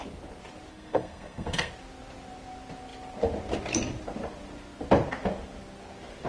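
Footsteps, knocks and scuffs of people moving over a debris-strewn floor, about seven sharp knocks at irregular intervals.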